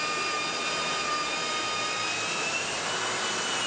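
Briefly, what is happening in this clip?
A Metabo MAG 28 LTX 32 cordless magnetic drill press runs under load as its annular cutter bores into a steel pipe, with a steady high-pitched motor whine.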